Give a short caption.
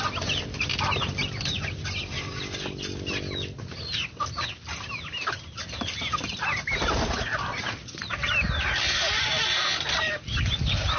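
Domestic chickens clucking in bamboo coops, with scattered knocks and rustling.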